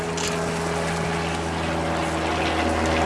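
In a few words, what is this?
boat engine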